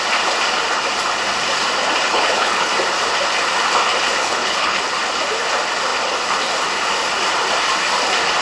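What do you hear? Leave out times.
A 40-foot waterfall inside a cave, heard from the bottom of the fall: a loud, steady rush of turbulent water that never breaks or changes.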